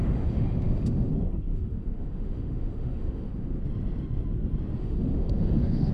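Airflow from a tandem paraglider flight buffeting the camera microphone: a steady, dense low wind rumble.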